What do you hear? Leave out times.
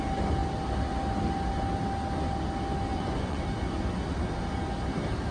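Hankyu 7000-series electric train running at speed.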